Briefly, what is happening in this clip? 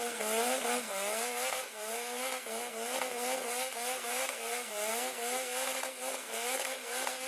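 Nissan pickup drag car doing a burnout: the engine is held at high revs with its pitch wavering up and down while the rear tyres spin. After a short quiet gap it launches, the engine pitch climbing through the gears, and the sound fades as the truck runs away down the strip.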